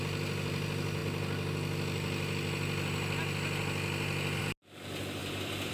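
Farm tractor's diesel engine idling steadily, an even low throb. The sound cuts out for an instant about four and a half seconds in, then the engine is heard again.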